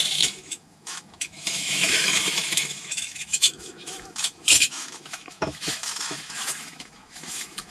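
Craft knife drawn through a foam glider wing sheet along a steel ruler, a scratchy rasp, followed by a sharp knock about four and a half seconds in and the rustle and tapping of foam pieces and paper being handled.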